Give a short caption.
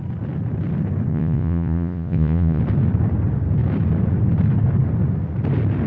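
Wind buffeting the microphone: a loud, irregular low rumble with a few brief louder gusts.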